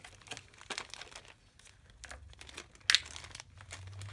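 Packaging around small plastic game figures being crinkled and torn open by hand: irregular crackles, with one sharp, louder crackle about three seconds in.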